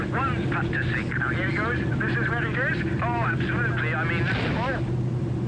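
Steady low drone of an airliner cabin in flight, under voices.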